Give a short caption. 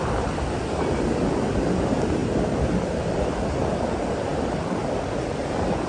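Steady rushing of ocean surf, an even wash of noise with no separate breaks.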